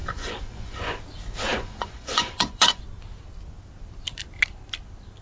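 Hands squeezing and turning salt mixed with rosemary in an enamel basin, a gritty crunching in repeated strokes for about three seconds, ending in a few sharp clicks. After that only a few faint light clicks.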